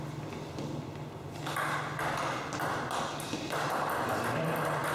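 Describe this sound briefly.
Table tennis rallies: a ball being hit back and forth, making quick runs of sharp clicks as it strikes the bats and the table, with short gaps between points.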